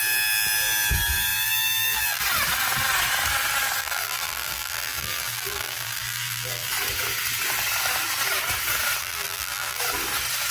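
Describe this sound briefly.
Elenco Mech 5 mechanical coding robot's small electric motor and plastic gear train whirring and clicking as it runs.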